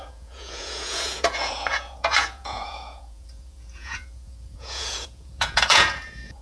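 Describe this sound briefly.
Close-miked chewing and mouth sounds of someone eating stir-fried instant noodles.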